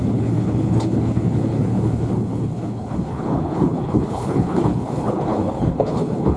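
A diesel railcar running along the rails, heard from inside the cabin. A steady engine hum fills the first three seconds or so, then gives way to an uneven rumble with wheel clatter on the track.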